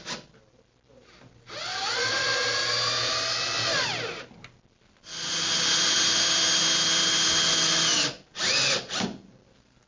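Cordless power drill with a 5/16-inch socket driving mounting screws into sheet-metal brackets: a short blip at the start, then two runs of about three seconds each. The first run rises in pitch as it speeds up, the second holds steady, and both wind down at the end. Two quick blips of the trigger come near the end.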